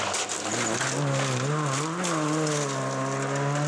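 Hyundai Excel rally car's four-cylinder engine revving on a gravel stage. Its pitch dips and rises through the first two seconds, then climbs steadily as the car accelerates away. Gravel crunches and sprays under the tyres during the first half.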